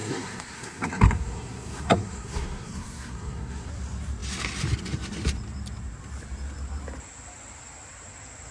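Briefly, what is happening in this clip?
A low steady hum with a series of sharp knocks and thuds.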